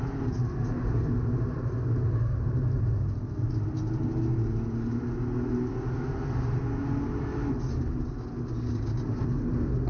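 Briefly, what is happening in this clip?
Ford Fiesta ST race car's turbocharged three-cylinder engine heard from inside the caged cabin, rising in pitch as it pulls through each gear and dropping back at every gear change, again and again, over constant road and tyre noise.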